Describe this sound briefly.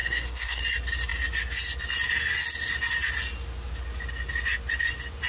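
Gloved fingertips rubbing and pressing glitter onto a tack-it-coated tumbler: faint scratchy rubbing with scattered small clicks and a high squeak that comes and goes, over a steady low hum.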